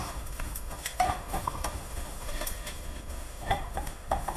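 Wooden spatula stirring broken wheat as it fries in a little ghee in a non-stick pan: the grains rustle and scrape against the pan in quick, irregular strokes, with a light sizzle underneath.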